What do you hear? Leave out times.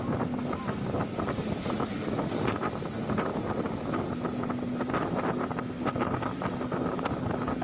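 A boat engine running steadily under way, with water rushing and splashing along the hull and wind buffeting the microphone.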